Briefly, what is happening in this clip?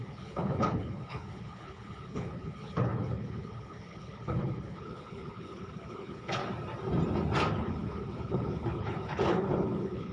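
Steady machinery hum.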